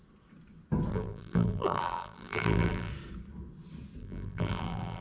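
Metal clunks and knocks with scraping from a GM 10-bolt rear axle shaft being worked outward through the housing after its C-clip has been removed. The loudest knock comes about two and a half seconds in.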